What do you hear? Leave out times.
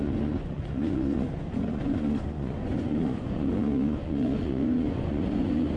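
Enduro motorcycle engine running hard and close by, its revs rising and falling as it is ridden.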